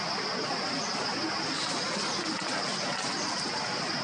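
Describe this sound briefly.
Steady high-pitched insect chorus.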